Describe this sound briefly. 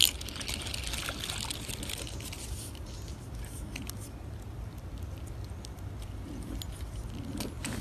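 A small sunfish being landed and unhooked by hand.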